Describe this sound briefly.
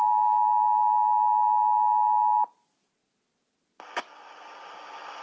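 Emergency Alert System tornado warning.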